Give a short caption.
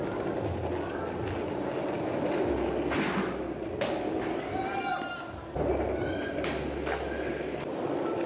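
Skateboard wheels rolling on smooth concrete with a steady rumble, broken by several sharp clacks of a board striking the ground.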